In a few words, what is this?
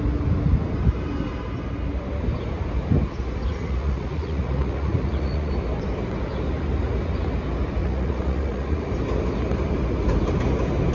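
subway train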